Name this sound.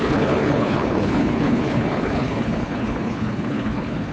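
traffic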